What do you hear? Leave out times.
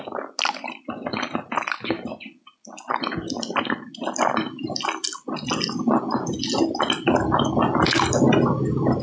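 Close-miked eating: a mouthful of noodles being chewed.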